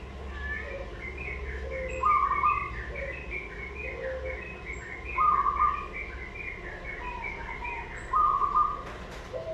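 Zebra dove (perkutut) singing: repeated cooing phrases, each ending in a loud held coo, about every three seconds.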